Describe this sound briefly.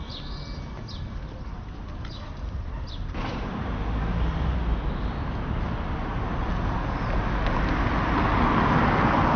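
Small birds chirping repeatedly over a low steady hum.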